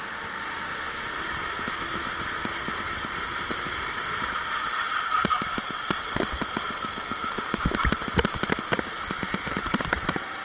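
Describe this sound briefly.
Sodi SR4 rental kart's engine running hard on track from the kart's onboard, a steady engine note with clusters of short sharp crackles now and then.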